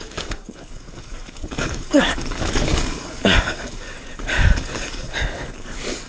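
Downhill mountain bike rattling and knocking as it rolls over wet, slick rock slabs and roots, with irregular clatter from the frame and tyres throughout.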